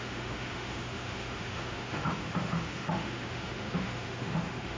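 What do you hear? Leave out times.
Bacon sizzling steadily in a frying pan.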